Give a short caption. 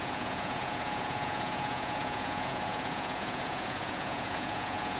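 Sand washing plant running: a vibrating dewatering screen driven by two vibration motors shakes wet sand.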